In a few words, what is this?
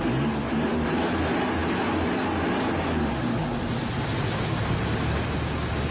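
road traffic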